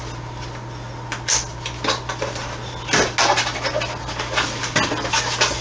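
Light handling noises, small clicks and rustles from a humidity controller and its power cord being handled, with one sharper click about three seconds in, over a steady low hum.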